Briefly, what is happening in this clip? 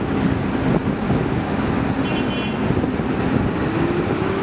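A procession of farm tractors and a backhoe loader driving past one after another, their diesel engines running, the engine pitch rising and falling as each one goes by.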